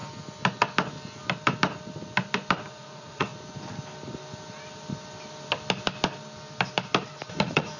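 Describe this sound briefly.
Mallet striking a chisel to chop a mortise in a clamped pine board: sharp wooden knocks in quick runs of several blows, with short pauses between runs.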